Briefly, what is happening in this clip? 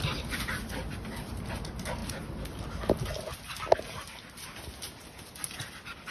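Two dogs play-fighting: panting and scuffling.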